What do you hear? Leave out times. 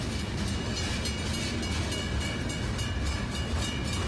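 Freight cars of a long Union Pacific train rolling steadily past at a grade crossing. Their steel wheels make a continuous rumble with fast clicking and clatter over the rails.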